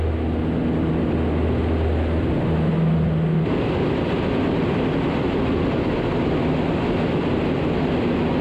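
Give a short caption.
Cessna 152's four-cylinder Lycoming engine and propeller droning steadily in flight, heard from inside the cockpit.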